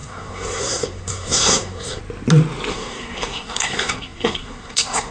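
Close-miked chewing of a mouthful of crisp lettuce salad: irregular crunches and wet mouth clicks, with a brief hum about two and a half seconds in.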